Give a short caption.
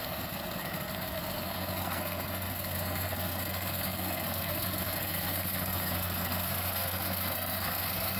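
Rice combine harvester's diesel engine running steadily as it harvests.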